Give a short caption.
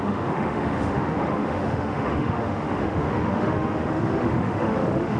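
Twin-engine jet airliner climbing out overhead just after takeoff: a steady jet-engine roar with a faint high whine.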